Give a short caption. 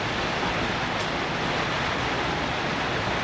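Steady hiss of coconut-rice batter sizzling in a hot kanom krok pan.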